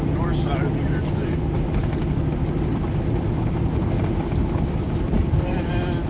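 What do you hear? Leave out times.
Cab noise of a semi-truck driving at highway speed: a steady diesel engine drone with road and wind noise.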